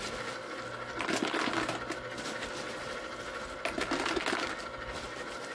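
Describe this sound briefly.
An electric ice cream maker's motor runs with a steady whine.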